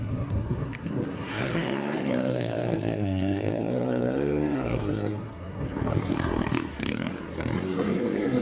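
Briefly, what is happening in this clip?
Sidecar motocross outfits racing on a dirt track, their engines revving up and falling back over and over as the riders work the throttle and change gear.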